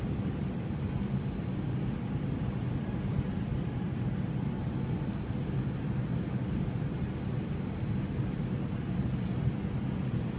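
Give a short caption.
Steady cabin noise inside an Airbus A321 airliner on descent, heard from a window seat over the wing: the jet engines and airflow make an even, low-pitched noise with a faint steady hum over it.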